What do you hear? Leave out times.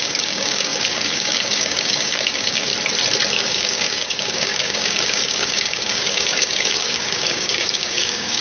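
Water from the fill spout of a vintage Wards top-loading washer with a Norge control panel, pouring steadily into the tub as it fills.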